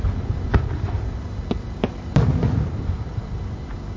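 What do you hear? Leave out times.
Aerial firework shells bursting one after another.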